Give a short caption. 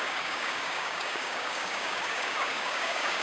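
Sea washing over a rocky, stony shore: a steady rush of water that swells and eases.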